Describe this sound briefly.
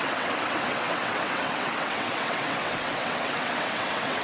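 A stream running nearby: a steady, even rush of flowing water.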